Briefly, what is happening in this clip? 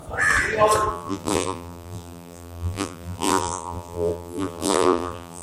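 A tennis ball being hit against a practice wall.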